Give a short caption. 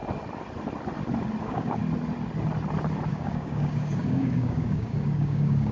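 Riding a Honda Beat scooter.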